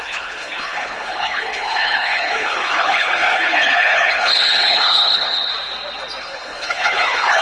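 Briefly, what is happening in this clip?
Basketball bouncing on a hardwood court during live play, over the voices of players and spectators in the hall.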